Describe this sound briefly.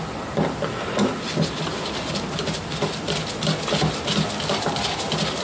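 Screwdriver tightening the screws on the top cover of a rebuilt Briggs & Stratton opposed-twin fuel pump: faint, irregular clicks and ticks of the tool against the screw heads and the metal pump body.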